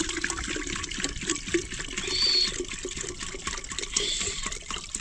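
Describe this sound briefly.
Water trickling and splashing, with many small clicks and a few brief, faint high chirps.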